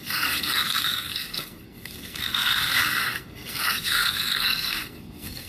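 Steel hand trowels scraping over a freshly poured, still-wet concrete slab during hand finishing. The sound comes as about four long sweeping strokes, each a second or more of hissing scrape, with brief pauses between them.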